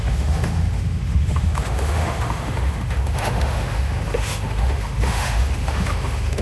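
Wind buffeting the microphone in a steady low rumble, with the faint wash of wind-rippled pond water beneath it.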